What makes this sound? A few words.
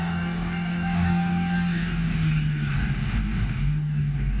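race car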